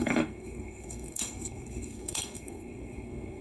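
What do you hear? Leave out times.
Crisp fried namak pare pieces being handled and added by hand to chaat.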